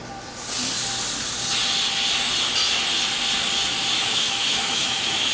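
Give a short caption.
Milking-robot equipment in a dairy barn.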